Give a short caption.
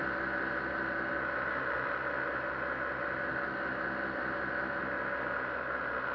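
Paramotor's two-stroke engine and propeller running steadily in flight, mixed with a rushing wind noise.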